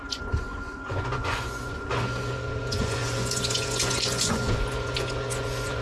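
Kitchen sink faucet running, water splashing into the sink over hands rinsing under the stream. A steady low hum sets in about half a second in and stays through, with a few small clicks and knocks on top.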